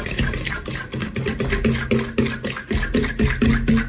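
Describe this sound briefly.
A fork beating melted butter and sugar in a stainless steel mixing bowl: rapid, steady scraping and clinking of the tines against the metal through the wet mixture, creaming it together. A faint low hum runs underneath.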